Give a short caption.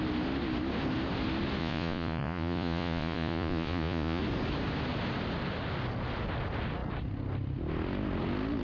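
Motocross dirt bike engine under hard riding, revving up and falling back again and again as the rider works the throttle and gears through the track.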